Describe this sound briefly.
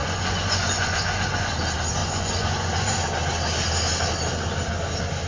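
Heavy diesel machinery at work: a Caterpillar CS533E single-drum soil compactor and a tracked excavator running together. A steady low engine drone with a constant high-pitched metallic noise over it.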